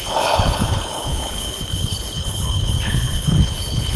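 Night insects chirping, a steady high note with faint rhythmic pulsing above it, over an uneven low rumble; a short rustling hiss comes about half a second in.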